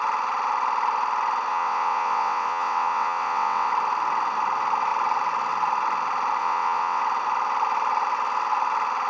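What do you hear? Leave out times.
Hornby Class 92 model electric locomotive's DCC sound decoder (LokSound 5 with a Legomanbiffo sound file) playing the standing locomotive's steady electrical hum through its small onboard megabass speaker.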